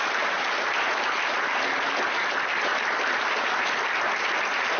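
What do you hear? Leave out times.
Audience applauding steadily after a lecture ends, a dense, even clapping from a full hall.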